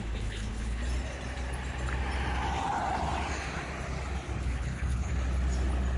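A dump truck's diesel engine runs with a low, steady rumble. A motorbike passes close by, loudest about two and a half seconds in.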